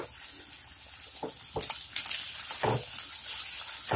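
Wooden spatula stirring sliced onions and green chillies in a non-stick kadai, knocking and scraping against the pan a handful of times, mostly in the second half, over a faint sizzle of the onions frying in oil.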